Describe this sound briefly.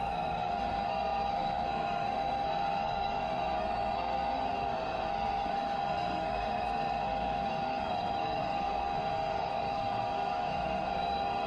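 DCC sound decoder in a model of Bulleid diesel 10201 playing its recorded diesel engine sound through the model's small speaker after the F1 ignition and start-up function: a steady engine drone with a high, even tone in it, the locomotive standing.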